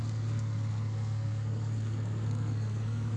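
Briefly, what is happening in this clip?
T-55 tank's V-55 V12 diesel engine running loudly and steadily under way.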